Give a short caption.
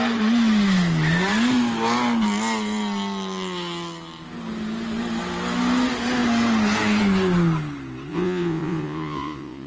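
Small hatchback rally cars passing one after another at racing pace, their engines revving hard. The pitch climbs and drops again and again with gear changes and lifts for the bends.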